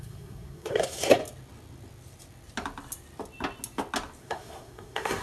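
Wooden spatula stirring and breaking up crumbly cooked rice-flour chakli dough in an aluminium kadhai, scraping and knocking against the pan in a string of short clicks. A louder clatter comes about a second in.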